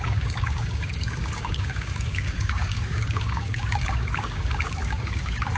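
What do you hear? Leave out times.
Shallow creek trickling over stones, with a steady low rumble of wind on the microphone.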